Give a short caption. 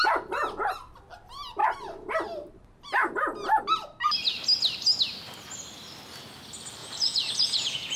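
A string of animal sounds.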